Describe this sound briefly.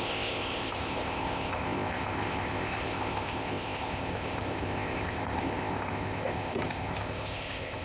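A vehicle engine running steadily, with a steady higher tone over its low hum.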